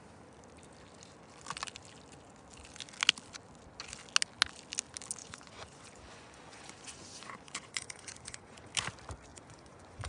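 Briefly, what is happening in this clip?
Knife carving a roasted leg of lamb, with scattered crisp crunches and clicks as the crusted meat is cut and pulled from the bone.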